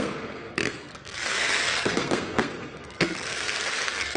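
Pyrotechnic display heard from close range: about six sharp bangs, from mortars firing and shells bursting, with a continuous hiss between them.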